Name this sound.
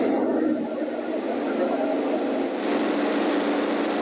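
car engine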